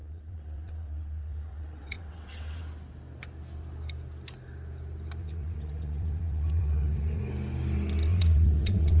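A vehicle engine running nearby, getting steadily louder toward the end. Over it, scattered sharp clicks and taps of a screwdriver working a wiring harness connector onto an alternator.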